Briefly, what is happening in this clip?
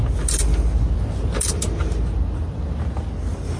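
Sharp, scattered metallic clinks of a wrench working a plug on a Mercedes Sprinter 313's manual gearbox casing, about eight of them at uneven intervals, over a low steady rumble.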